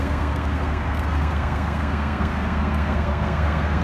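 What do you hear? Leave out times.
Steady urban road-traffic noise, a continuous low rumble with hiss and no single event standing out.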